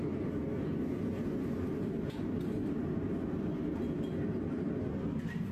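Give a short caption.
Steady loud roar of commercial gas wok burners and the kitchen's extraction hood, with a few faint metallic clinks of a wok spatula against the wok.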